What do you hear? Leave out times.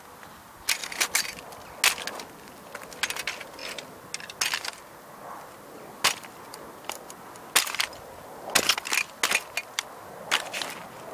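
Diecast metal model Ferrari being stamped on and crushed under heavy-soled sneakers: irregular sharp cracks and snaps of breaking metal and plastic parts.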